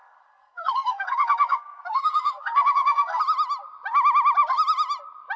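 Common loon calling: after a brief pause, a loud series of repeated quavering, warbling phrases, one after another.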